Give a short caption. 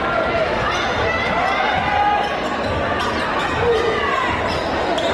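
Sounds of a basketball game in play on a hardwood gym court: the ball dribbling, with overlapping voices of players and spectators.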